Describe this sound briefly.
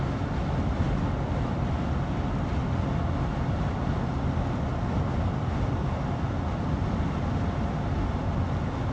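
Steady road noise of a car travelling at highway speed, the low drone of tyres and engine with wind rush, heard from inside the car.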